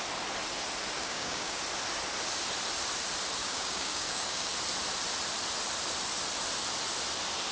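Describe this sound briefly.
Steady rush of falling water from the thin cascades of Kurşunlu Waterfall splashing into its pool.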